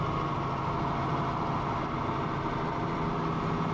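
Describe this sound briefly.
Ford TW30's turbocharged six-cylinder diesel engine running steadily under load as the tractor pulls a plough, heard from inside the cab.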